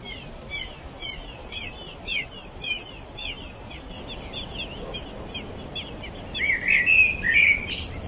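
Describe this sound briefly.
Eurasian blackbird nestlings begging: faint, rapid high chirping throughout.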